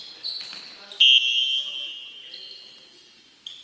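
Sneakers squeaking on a gym's wooden floor during fast futsal play: several sharp, high squeaks, the loudest about a second in, each ringing on in the large hall.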